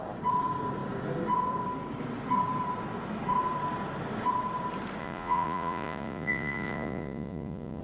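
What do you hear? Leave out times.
Vintage film countdown leader played over a hall's loudspeakers: a crackling, rattling old-projector clatter.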